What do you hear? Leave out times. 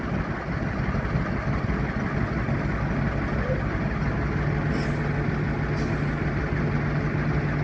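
Dennis RS133 fire engine's diesel engine idling steadily while parked.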